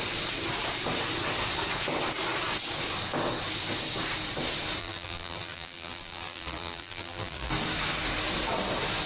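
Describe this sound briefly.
Blackboard duster rubbing back and forth over a chalk-covered blackboard, erasing it: a steady scrubbing hiss with a few louder strokes.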